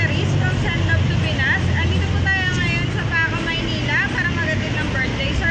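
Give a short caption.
A woman talking over a steady low rumble of street traffic.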